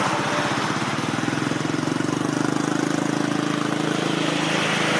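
An engine running steadily, its pitched hum growing firmer about one and a half seconds in.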